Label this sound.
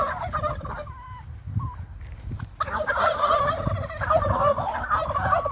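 turkey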